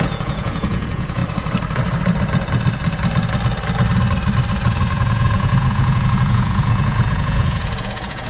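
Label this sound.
outboard motor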